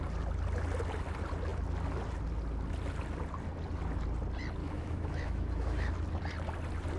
Riverbank, Basel, Switzerland - (484) Waves, birds, engines and bells
Recording from the stairs of a riverbank atmosphere with ships' engines, waves splashing and bells at the end.
ORTF recording made with Sony PCM D-100.